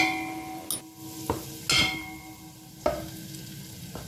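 Metal tongs tapping and clinking against a stainless steel mixing bowl while an onion ring is dipped in batter, about six taps with the bowl ringing briefly after each. The loudest taps come at the very start and about two seconds in.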